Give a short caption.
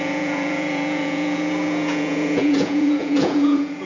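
A workshop machine's electric motor starting up and running with a steady hum.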